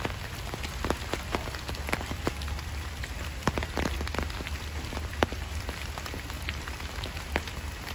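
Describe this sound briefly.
Steady rain falling, with many separate drops heard striking, over a steady low rumble.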